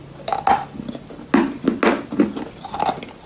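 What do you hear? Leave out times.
Biting and chewing wet chalk.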